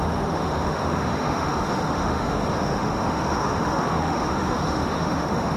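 Night insects trilling steadily in two high, even pitches, over a low, even background noise.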